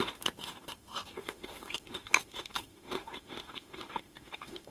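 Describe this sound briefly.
Close-miked eating of hard-shell corn tacos: crisp shells crunching under the teeth, with steady chewing between bites.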